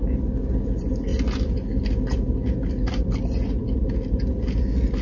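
Eating crispy fried chicken wings: chewing with scattered small crunches and light clicks of handling food, over a steady low hum inside a car cabin.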